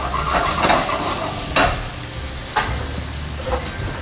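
Flour-dredged chicken breasts frying in oil and butter in a stainless steel sauté pan: a steady sizzle, broken by a few sharp clicks, the loudest a little under two seconds in.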